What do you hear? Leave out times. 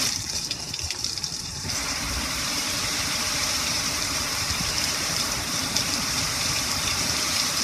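Garden hose spray nozzle spraying water onto a metal gas grill, a steady hiss and splash of water on the metal and running off onto concrete.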